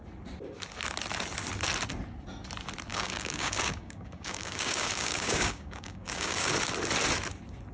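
Clear plastic poly bags around new clothes crinkling as they are handled, in four bursts of about a second each.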